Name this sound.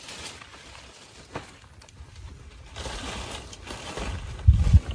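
leaves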